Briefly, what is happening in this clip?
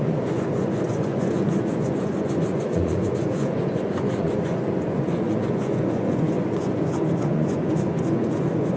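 Cloth rubbing over old leather shoes in quick repeated strokes, the shoes being rubbed down with benzene so they do not fall apart. A faint steady low hum runs underneath.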